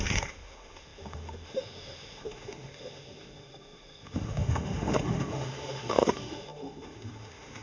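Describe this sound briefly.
Underwater recording of a scuba diver's breathing.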